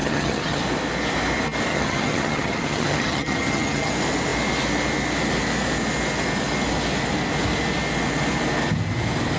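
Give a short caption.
Rice husk-fired steam boiler plant running.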